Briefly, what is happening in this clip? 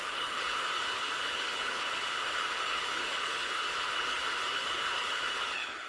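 xTool D1 Pro 20W laser engraver running with its fan: a steady whirring hiss with a high whine.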